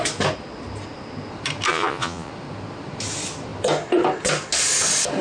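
Metal clacks from small press tooling stamping and forming fountain pen nibs, in quick groups of two or three strokes. A short hiss comes just before the middle, and a longer, louder hiss comes near the end.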